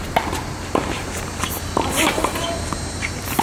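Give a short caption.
Tennis ball struck back and forth with rackets in a baseline rally on a hard court.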